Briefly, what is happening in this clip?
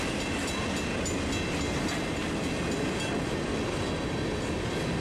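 Freight cars of a passing train rolling steadily through a level crossing, wheels clattering over the rails. A Western Cullen Hayes mechanical crossing bell is ringing along with it.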